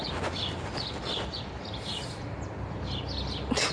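A small bird chirping over and over, short high chirps about two a second, with a brief sharp knock near the end.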